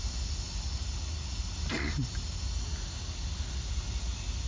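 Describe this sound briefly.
Large drum shop fan running: a steady hiss of moving air over a low hum.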